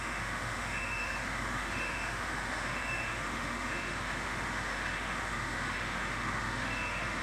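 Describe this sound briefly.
Scania XT truck reversing: its reversing alarm sounds steady, evenly spaced high beeps over the running diesel engine.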